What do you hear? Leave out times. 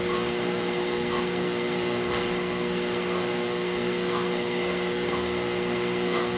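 Steady electrical hum of several held tones.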